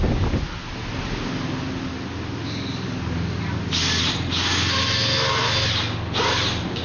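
Power drill running in three short bursts, about four, five and six and a half seconds in, as a wooden bike rack is fastened to a wall. A low knock is heard right at the start.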